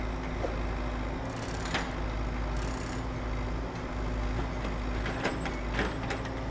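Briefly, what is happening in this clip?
Steady engine sound of a heavy vehicle running.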